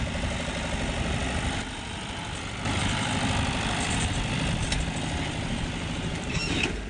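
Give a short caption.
John Deere 2850 tractor's diesel engine running steadily.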